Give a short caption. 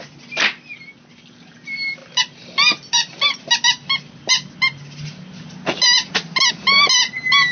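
A squeaky dog toy squeaked over and over, many short squeaks at one steady pitch, as a Saint Bernard puppy chews it.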